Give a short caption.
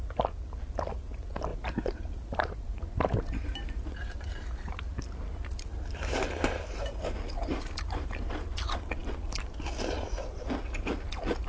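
Close-up biting and chewing of cookies dipped in milk, with irregular crunches and wet mouth sounds. A steady low hum runs underneath.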